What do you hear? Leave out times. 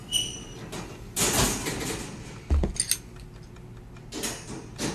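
Cardboard hobby boxes being handled, slid and set down on a table: scattered knocks, scrapes and rustles in two bursts.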